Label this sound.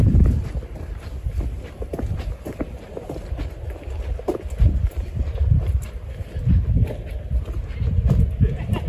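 footsteps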